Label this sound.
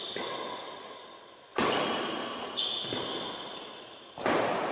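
badminton racket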